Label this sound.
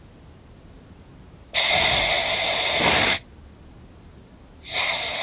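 air blow gun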